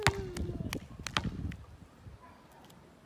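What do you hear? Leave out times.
Basketball bouncing on a hard court after a missed shot, a few bounces coming quicker and quicker as it settles.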